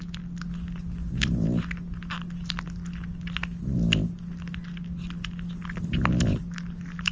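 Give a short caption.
Newborn French bulldog puppies suckling, with many small wet clicks and smacks.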